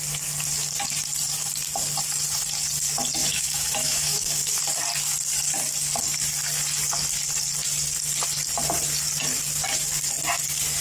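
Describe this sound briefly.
Sliced onions, ginger and garlic sizzling in hot oil in a pan while a wooden spatula stirs them, with frequent light scrapes and taps against the pan.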